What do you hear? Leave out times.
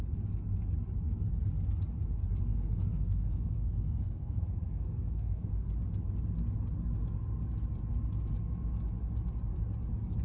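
Car driving along a road, heard from inside the cabin: a steady low rumble of engine and tyres on the road surface.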